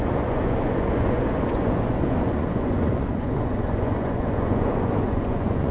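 Suzuki DR650's single-cylinder engine running steadily under way, mixed with wind rush on the rider's microphone.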